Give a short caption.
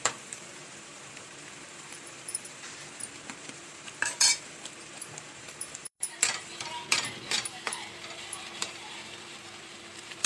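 A spatula stirring and scraping through thick pea and paneer masala gravy in a nonstick kadai, with irregular clicks against the pan over a light sizzle.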